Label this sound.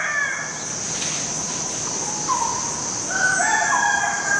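rooster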